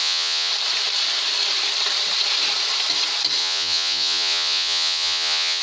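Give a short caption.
Rice sizzling in hot oil in a kadhai as it is stir-fried with cumin and cloves: a steady, even hiss.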